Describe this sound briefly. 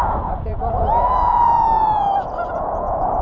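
Wind rushing over an action camera's microphone in flight under a tandem paraglider, a steady rumble with a wavering whistle.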